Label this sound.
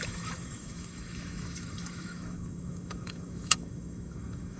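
water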